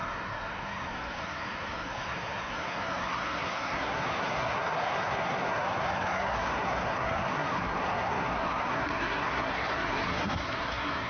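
Road traffic passing: a steady hiss of tyres and engines that grows louder over several seconds, then drops suddenly near the end.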